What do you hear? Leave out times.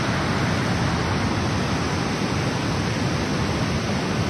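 Montmorency Falls: a loud, steady, even rush of falling water.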